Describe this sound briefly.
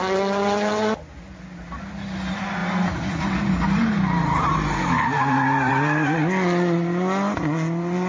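Two rally car engines in turn, each accelerating hard out of a hairpin, the revs climbing and dropping through quick upshifts.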